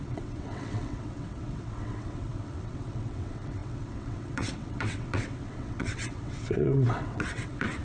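Plastic stylus tapping and scratching on the pressure-sensitive screen of an LCD writing tablet as letters are written, heard as a string of sharp ticks in the second half after a quiet start. There is a brief low vocal sound about seven seconds in.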